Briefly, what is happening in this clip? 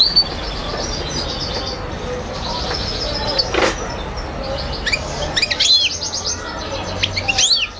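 Caged canary and European goldfinch calling.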